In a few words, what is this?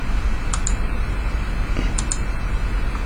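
computer mouse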